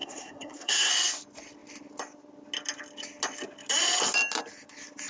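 Hand tools working on a truck's rear drum brake wheel cylinder: scattered metal clicks and ticks, with two short louder scraping noises, one about a second in and one about four seconds in. A faint steady hum runs underneath.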